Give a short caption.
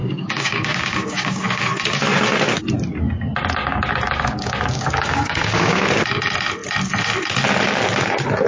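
Many glass marbles rolling and clattering down a wooden marble-run slope and dropping into a plastic building-block truck. A few separate clicks come first.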